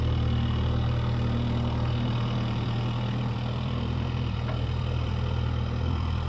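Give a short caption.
Case 851EX backhoe loader's diesel engine running under load as the machine hauls itself up a steep dirt bank with its backhoe arm, its pitch and level shifting.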